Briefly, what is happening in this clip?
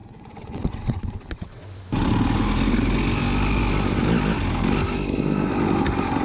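A motor vehicle's engine running and revving up and down, its pitch rising and falling.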